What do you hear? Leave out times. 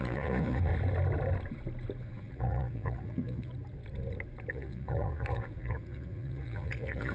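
Muffled underwater sound just below the sea surface: water sloshing and splashing in irregular surges, with a few sharp louder knocks, over a steady low hum.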